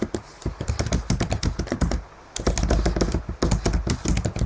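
Typing on a computer keyboard: a fast, irregular run of faint key clicks, broken by a brief pause about two seconds in.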